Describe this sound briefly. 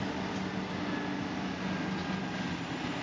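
Caterpillar 5130 hydraulic excavator's repowered diesel engine running loud and steady under load through a dig, swing and dump cycle.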